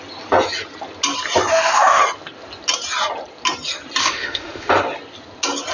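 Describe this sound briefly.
A metal spatula stirring and scraping thick egg-and-potato curry in a metal kadai, with irregular scrapes and sharp clinks where the spatula strikes the pan.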